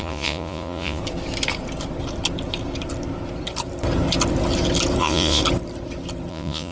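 A man biting and chewing crunchy food close to the microphone, a run of crisp crunches and wet mouth clicks that grows louder for a couple of seconds about halfway through. A steady low hum runs underneath.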